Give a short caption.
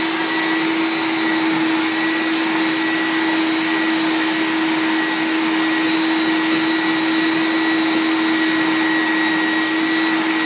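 Shop vacuum running steadily through its hose into a vacuum sanding block, with the rasp of sandpaper being pushed back and forth over a car body panel in a steady rhythm.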